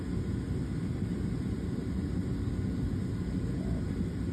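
Steady low rumble of jet airliner noise, heard from inside an airliner cabin.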